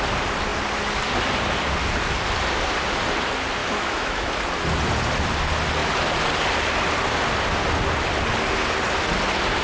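Steady rush of surf, waves washing on a shore, swelling slightly about halfway through.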